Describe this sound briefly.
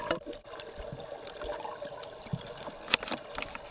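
Underwater sound picked up through a Canon G11's waterproof housing: water swishing and gurgling, scattered sharp clicks and a steady low hum.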